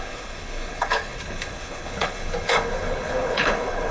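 A few sparse light clicks and taps as the Braiins BMM-100 mini miner is handled and its power cable plugged in, the loudest about two-thirds of the way through.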